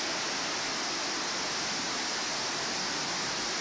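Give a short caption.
Water pouring over a sloping concrete weir and running into a rocky stream.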